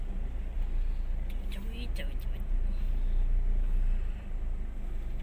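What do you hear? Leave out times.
Inside a vehicle's cab, steady engine and tyre rumble as it drives a rough, rutted dirt track, with occasional knocks and rattles from the bumps.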